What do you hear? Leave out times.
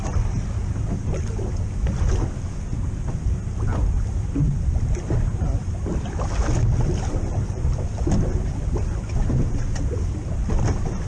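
Wind on the microphone aboard a small boat at sea: a steady low rumble, with a few brief louder knocks.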